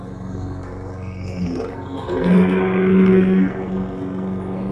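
YardMax 201cc self-propelled lawn mower's engine running steadily while its blade cuts through thick weeds and brush. About two and a half seconds in it gets louder for about a second as the blade chews into the growth. The engine note holds steady, not bogging down.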